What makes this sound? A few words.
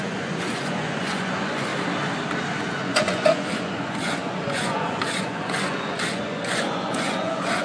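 spatula scraping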